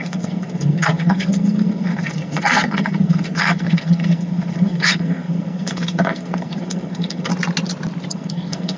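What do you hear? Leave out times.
Scattered light clicks and taps of chopsticks against dishes while eating, over a faint steady low hum.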